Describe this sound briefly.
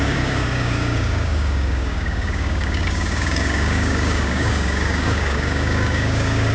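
ODES 650 ATV engine running under way, its revs repeatedly rising and falling with the throttle.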